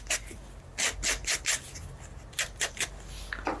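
Nail buffer block rubbed briskly back and forth over toenails: short rasping strokes in quick runs of a few, with brief pauses between.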